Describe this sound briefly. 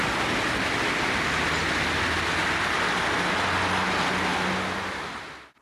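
British Rail Class 50 diesel-electric locomotive running past, its English Electric 16-cylinder diesel engine throbbing under a steady hiss of old camcorder sound.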